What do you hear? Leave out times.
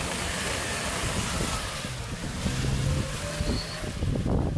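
Jeep Cherokee engine running as the 4x4 pulls out of a muddy pit and drives past, largely buried under heavy wind noise on the microphone.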